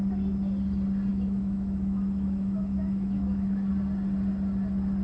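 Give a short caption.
Steady low hum, one unchanging tone, with a slow throbbing underneath.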